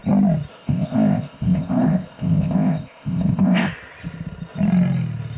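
Leopard giving its sawing call: a series of deep grunts about one a second, then a longer drawn-out grunt about four and a half seconds in.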